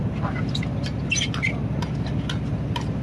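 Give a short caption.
Steady low drone of a fishing boat's engine, with scattered clicks, rustles and knocks from a net and fabric being handled into a wooden deck hatch.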